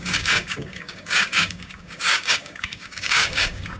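An orange being grated on a metal grater: short rasping strokes, about one a second, as the peel is rubbed across the blades to take off the zest.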